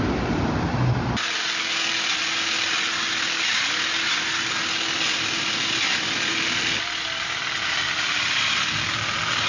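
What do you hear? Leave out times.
Powered hedge trimmer running as it cuts a hedge, its motor pitch wavering and dipping under load. The sound shifts abruptly a few times.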